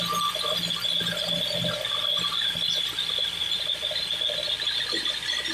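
Horizontal band sawmill running, the blade giving a steady high-pitched whine over a low machine hum, with a few light knocks of timber being handled.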